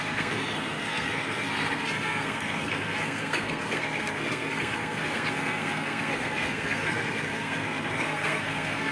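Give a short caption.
New Holland TL95 tractor's diesel engine running steadily under load while pulling a 19-row Semeato seed drill through the field, heard close from on the tractor.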